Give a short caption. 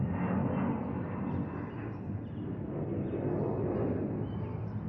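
Twin-engine jet airliner flying high overhead: a steady, distant rumble of jet engine noise that swells and eases slowly.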